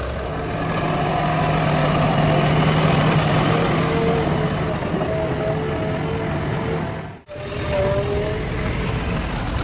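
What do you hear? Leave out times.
Diesel engines of a tractor and a JCB backhoe loader running, the engine sound changing abruptly several times.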